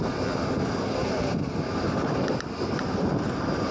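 Loud, steady aircraft engine noise with a thin whine running through it, mixed with wind buffeting the microphone. A few sharp clicks come about two and a half to three seconds in.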